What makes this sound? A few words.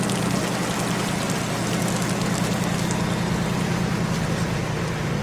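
car engine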